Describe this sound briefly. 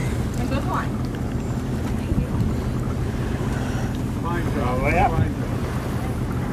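Wind on the microphone and water along the hull of a schooner under sail, a steady low rumble, with brief indistinct voices now and then.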